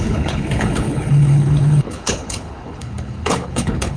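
Gas pump nozzle dispensing fuel with a steady low hum that cuts off suddenly about halfway through, followed by a few sharp clicks and clunks as the nozzle is handled and hung back on the pump.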